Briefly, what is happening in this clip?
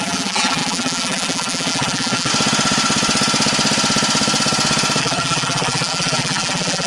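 The small engine of a motorised mechanical wheelbarrow (mini dumper) idling steadily.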